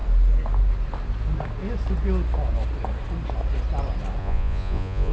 cologne, an der alten eiche, passanten
aufnahme an einem samstag mittag - gespräch zweier passanten
project: social ambiences/ listen to the people - in & outdoor nearfield recordings
altstadt sued, an der alten eiche